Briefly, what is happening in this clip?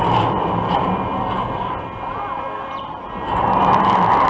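A looping thrill ride running its car around a vertical steel loop track.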